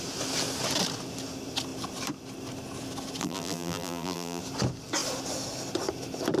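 Sharp plastic clicks and knocks of a car's interior trim being handled, a sun visor swung and a roof grab handle pulled and let go, about six in all; the loudest is just under five seconds in. A steady cabin hum runs beneath.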